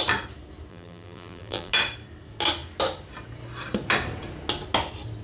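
A metal serving spoon clinking and scraping against a metal cooking pot and a plate as rice biryani is dished out, with about nine sharp clinks at uneven intervals.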